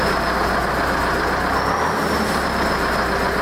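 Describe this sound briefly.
Zetor 7245 tractor's diesel engine running with a fake turbo whistler stuck in its exhaust tailpipe. It gives a steady thin, high whistle over the engine note.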